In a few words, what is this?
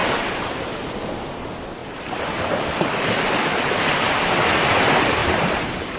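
ocean waves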